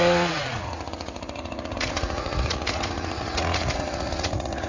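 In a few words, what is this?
power broom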